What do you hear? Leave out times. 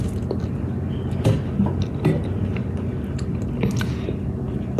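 Close-up mouth sounds of eating half-frozen ice cream squeezed from a soft plastic tube: scattered short, wet clicks and smacks of sucking and chewing, about half a dozen of them.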